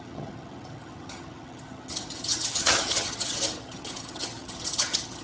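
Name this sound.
foil wrapper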